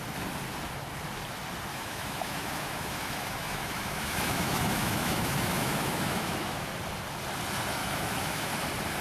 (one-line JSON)
{"title": "紅毛港遊憩區, Xinfeng Township - in the beach", "date": "2017-08-26 13:09:00", "description": "in the beach, Seawater high tide time, sound of the waves\nZoom H2n MS+XY", "latitude": "24.92", "longitude": "120.97", "altitude": "6", "timezone": "Asia/Taipei"}